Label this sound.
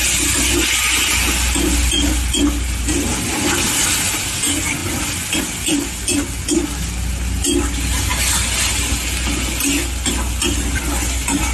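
frying food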